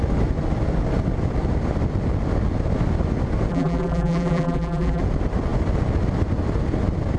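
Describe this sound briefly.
Phoenix bass boat running across open water at speed: a steady, loud rush of wind on the microphone mixed with the outboard motor and the hull on the chop.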